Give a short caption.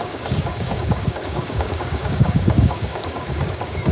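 4-inch scale Burrell 6nhp agricultural steam engine running slowly under steam, its motion and exhaust giving a continuous uneven pulsing with a hiss over it.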